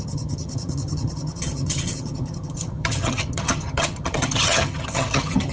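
A pen scratching on paper in quick, even back-and-forth strokes, colouring in a shape. The strokes stop after about a second and a half, and louder, irregular rustles and taps follow.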